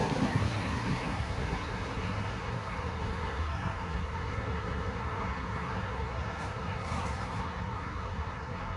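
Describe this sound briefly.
Train rolling through a grade crossing with a steady low rumble.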